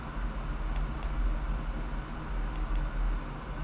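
Two pairs of sharp computer mouse clicks, the two clicks of each pair about a fifth of a second apart, faint over a low steady hum.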